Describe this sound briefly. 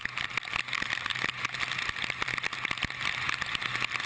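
Car driving on a rain-soaked road in a tropical storm, heard through a GoPro's housing mounted outside on the car: a steady rush of wind, rain and tyre spray with a constant patter of drops and a low steady hum underneath.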